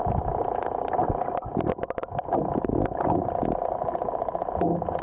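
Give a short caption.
Water sloshing and gurgling around a stand-up paddleboard, with irregular small splashes and knocks.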